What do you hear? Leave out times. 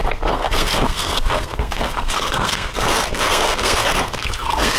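Freezer frost crunching and crackling as it is chewed.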